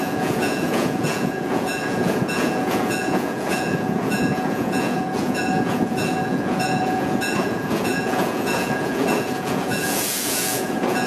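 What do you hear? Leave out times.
Locomotive running through a tunnel, heard from inside the cab.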